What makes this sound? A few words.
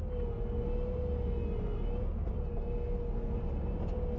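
track loader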